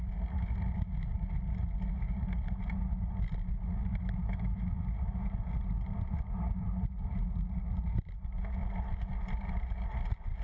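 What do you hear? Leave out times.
Steady wind buffeting the microphone of a bicycle-mounted camera as the bike rolls along, with a low rumble throughout.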